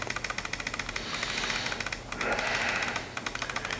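Rapid, even run of small plastic clicks, about a dozen a second, from a computer mouse scroll wheel being spun to move through a row of photos. A brief soft rush of noise comes about halfway through.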